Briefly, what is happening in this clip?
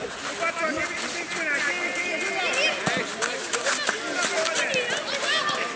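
Overlapping shouts and calls from players and onlookers at a children's football game, with high children's voices among them.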